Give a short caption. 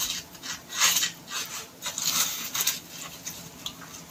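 Filleting knife slicing along a fish's backbone, with faint, irregular scraping strokes of the blade through the flesh and against the plastic chopping board.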